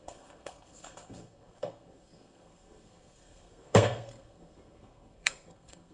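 Light plastic clicks and knocks from handling a flat chenille mop with a plastic frame and pole, then one loud, dull thump about four seconds in and a sharp click about a second later.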